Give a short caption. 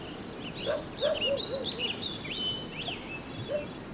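Birds chirping: many short, quick chirps and trills scattered throughout, over a soft steady background.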